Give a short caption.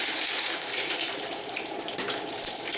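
Beaten eggs sizzling in hot oil in an enamel frying pan, with a few short scrapes and taps of a spatula against the pan as the eggs are pushed around.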